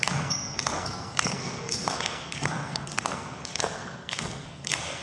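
A group of people clapping along to a beat, about two claps a second, echoing in a gymnasium, with voices underneath.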